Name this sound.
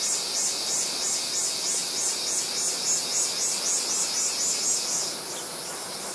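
insect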